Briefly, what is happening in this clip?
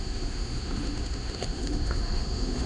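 A steady, high-pitched chorus of insects chirping.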